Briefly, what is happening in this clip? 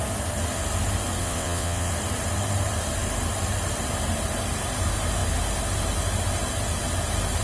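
Custom CNC micro-drill sharpening machine running, its grinding wheels and spindle motors making a steady hum with a thin high whine.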